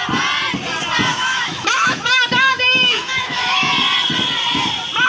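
A crowd of schoolchildren shouting slogans together, in repeated loud bursts of many overlapping high voices.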